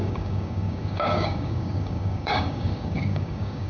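Wooden spatula turning cooked rice in a metal pot, knocking sharply against the pot twice, about a second apart, with soft stirring in between.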